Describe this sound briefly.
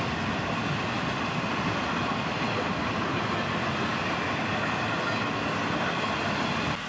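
Florida East Coast Railway intermodal freight train rolling past, its double-stack container well cars making a steady noise of steel wheels on the rails.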